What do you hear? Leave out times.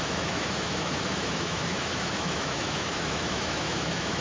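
A steady, even hiss.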